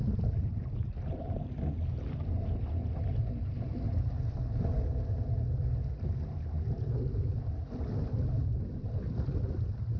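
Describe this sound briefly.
Wind buffeting the microphone of a camera on a one-person outrigger canoe (OC-1), over water rushing and splashing along the hull as it runs downwind through chop. A steady, loud rumble with no clear single events.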